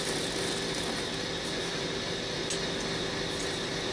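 Steady faint hiss of room background noise, with one small sharp click about two-thirds of the way through.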